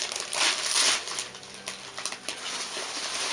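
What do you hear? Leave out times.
Packaging crinkling and rustling as it is handled.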